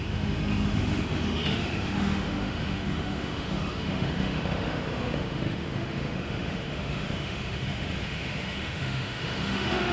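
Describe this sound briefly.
Small engine of a Lil Ripper RC aerobatic plane buzzing in flight, its pitch bending as it manoeuvres.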